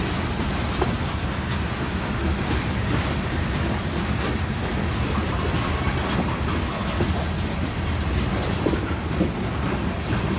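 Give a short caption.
Norfolk Southern freight train of covered hopper cars rolling past close by: a steady rumble of steel wheels on rail, with wheels clacking over the rail joints.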